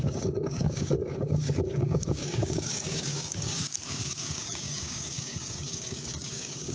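Ditch Witch JT9 horizontal directional drill at work: the rig's engine running with a low rumble under a steady hiss of drilling fluid spraying through the soil as the drill head bores into the pit.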